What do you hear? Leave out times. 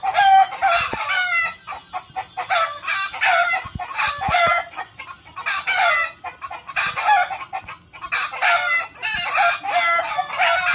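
Several domestic roosters crowing and hens clucking, their calls following one another with only short breaks.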